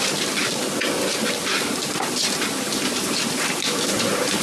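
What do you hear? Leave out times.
Border Collie puppies playing with toys: faint, irregular light clicks and taps.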